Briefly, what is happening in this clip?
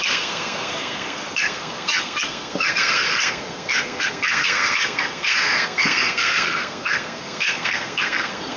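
Bird calls.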